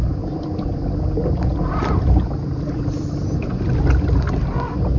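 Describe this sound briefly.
A fishing kayak under way through lily pads: a steady low rumble of water moving along the hull, with scattered light knocks and ticks.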